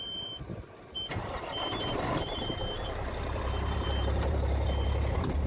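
Caterpillar C12 inline-six diesel in a Peterbilt 379 cranking and catching about a second in, then running with a low rumble that grows louder. A high warning beep sounds on and off over it, and there is a sharp knock near the end.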